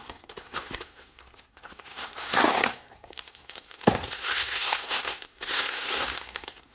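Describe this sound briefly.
Paper packaging crinkling and rustling as a candle is unwrapped from a small cardboard box and a mesh paper sleeve.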